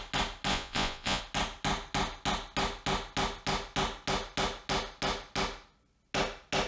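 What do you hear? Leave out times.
Claw hammer driving a nail through a wooden ladder rung into a furring strip.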